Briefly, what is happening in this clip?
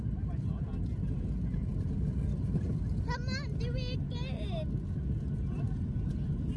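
Steady low rumble of an airliner's engines and airflow heard inside the passenger cabin as the plane moves along the ground.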